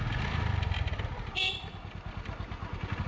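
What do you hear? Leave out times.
Motorcycle engine running while riding at night, with road and wind noise.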